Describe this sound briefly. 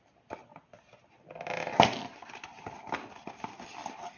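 Cardboard smartwatch box being handled and opened.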